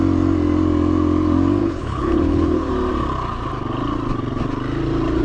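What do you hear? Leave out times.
KTM enduro dirt bike's single-cylinder engine running under throttle on a trail ride.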